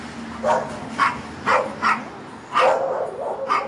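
Small dog barking repeatedly in short, sharp yaps, about two a second.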